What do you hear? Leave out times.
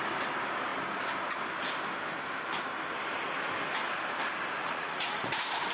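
Tornado winds blowing with a loud, steady rushing noise.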